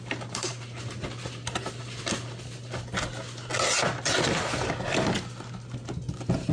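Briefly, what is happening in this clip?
A cardboard Funko Pop box being opened and the figure's clear plastic insert handled.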